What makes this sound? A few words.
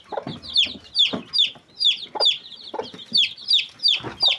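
chicken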